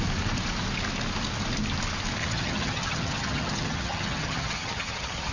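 Heavy rain pouring down steadily.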